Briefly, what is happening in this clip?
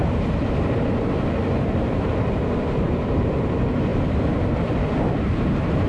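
Steady road noise of a vehicle driving at an even speed: a continuous rumble of tyres and engine with a faint low hum, unchanging throughout.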